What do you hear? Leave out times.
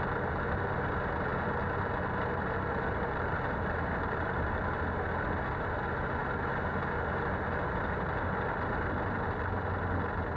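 Polaris Sportsman 570 ATV's single-cylinder engine running steadily while the quad rides along a dirt trail.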